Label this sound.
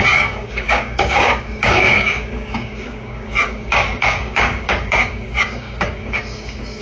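cooking pot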